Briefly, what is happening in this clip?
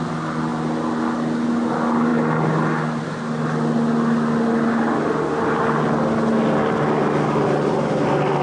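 A distant aircraft passing overhead.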